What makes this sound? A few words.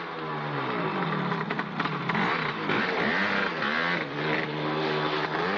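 motorcycle engine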